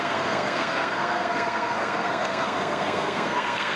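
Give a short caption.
Steady din of a youth ice hockey game in a rink: skates and sticks on the ice, with voices calling out now and then.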